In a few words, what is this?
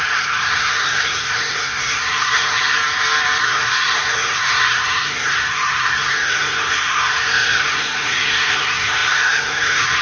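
electric shaver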